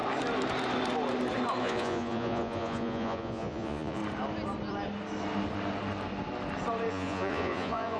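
A formation of Pilatus PC-7 turboprop trainers flying overhead: a steady propeller drone made of several held tones. A man's commentary over the public address is also heard, mostly in the second half.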